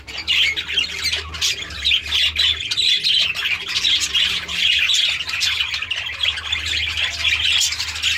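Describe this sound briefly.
A large flock of budgerigars chattering at once.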